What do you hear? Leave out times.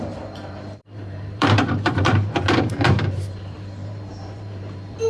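Food being put back on a fridge's glass shelves and door rack: a series of knocks and clinks as a glass jar, a carton and an egg tray are set down, over a steady low hum.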